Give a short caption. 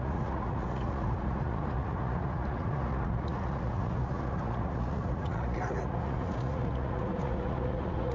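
Steady road and engine noise inside a moving car's cabin at highway speed, an even hum.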